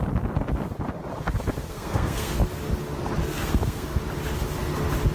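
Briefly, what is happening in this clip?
Wind buffeting the microphone on a center-console fishing boat running over open sea, with water rushing past the hull and the low drone of the boat's engine.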